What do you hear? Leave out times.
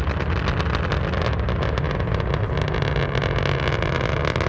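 Falcon 9 v1.1 rocket's nine Merlin 1D first-stage engines on ascent, heard from about 3 miles away: a loud, steady, deep rumble laced with crackling.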